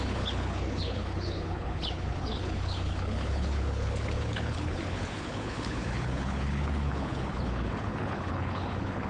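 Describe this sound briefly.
Roadside outdoor ambience.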